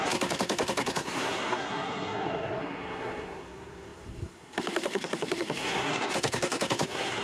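A belt-fed machine gun firing short bursts from its bipod. Four bursts of about a second each, at a fast even rate of fire, plus the end of one just as the sound begins.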